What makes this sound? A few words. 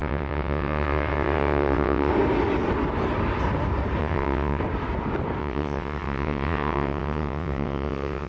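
wind, jet airliner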